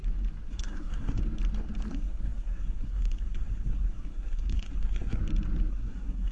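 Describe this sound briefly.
Subaru XV driving along a dry dirt and gravel track, heard from low beside the front wheel: a steady low rumble of the tyres and running gear over the loose surface.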